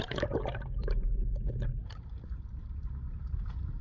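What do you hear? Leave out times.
Seawater gurgling and sloshing over a camera dipped under the surface.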